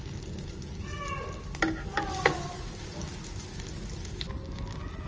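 Hot oil sizzling steadily in an iron kadai as spice-coated eggplant slices shallow-fry. A few sharp clicks come about two seconds in.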